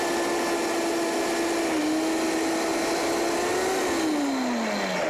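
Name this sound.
blender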